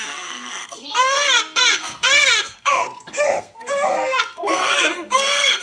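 Newborn baby, one week old, crying in a run of short rising-and-falling wails, about two a second, starting about half a second in after a longer cry fades out.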